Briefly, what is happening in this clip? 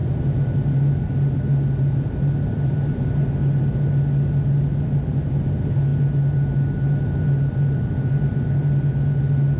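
Steady engine and airflow drone inside an airliner cabin during the descent to land, with a strong low hum.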